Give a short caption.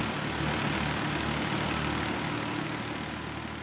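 Tractor engine driving a wheat thresher.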